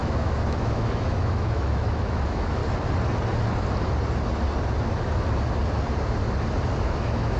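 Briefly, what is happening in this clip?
Steady rushing of fast, shallow river water running over rocks, with a deep constant rumble underneath.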